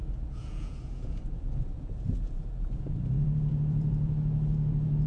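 A car being driven at road speed, with low engine and road rumble heard from inside the cabin. About three seconds in, a steady engine hum rises and holds.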